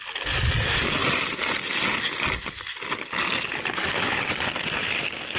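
Close, dense rustling and crackling with many small clicks, as of tall grass and brush or plastic being handled up against the microphone, with low knocks in the first second.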